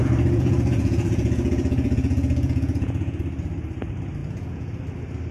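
A motor engine running steadily, its hum slowly fading away, with a faint click about four seconds in.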